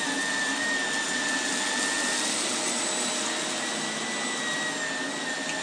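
Shark Navigator Lift-Away Pro upright vacuum running with suction and brush roll on, pushed slowly over carpet with sand, cat litter and rice ground into it. A steady high motor whine sits over a rush of air.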